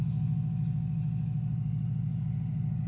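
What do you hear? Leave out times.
Class 68 diesel locomotive's Caterpillar V16 engine running under power as it propels its train away, a loud steady low drone with a faint whine slowly rising in pitch.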